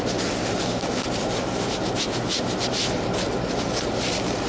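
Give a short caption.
Soft rustling and a few light ticks as a hand plays with a cat's paws against its fur and the cushion.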